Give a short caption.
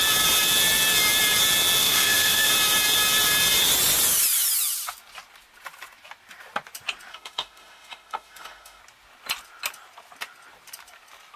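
Small handheld electric power tool running against a brass shotgun shell head, with a steady high whine over the motor noise.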